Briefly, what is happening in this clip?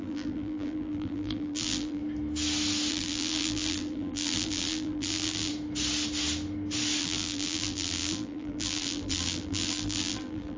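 Paint spray gun hissing in short trigger pulls.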